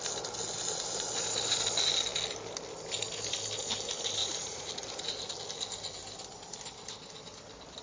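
16mm-scale live-steam model locomotive running, with rapid, fast ticking chuffs and clicks and a hiss of steam. It is loudest about one and a half seconds in and fades as the locomotive moves away.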